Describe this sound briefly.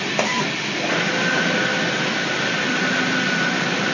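Kongsberg MultiCUT flatbed cutting table running with a steady rushing noise, as from its vacuum hold-down blower.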